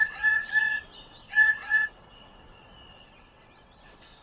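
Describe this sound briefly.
Several birds calling and singing: series of short repeated chirps and trills throughout.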